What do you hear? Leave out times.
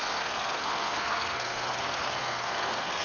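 Insects trilling steadily at a high pitch, without a break.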